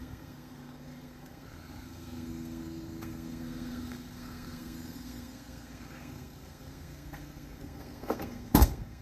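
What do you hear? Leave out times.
A low steady hum.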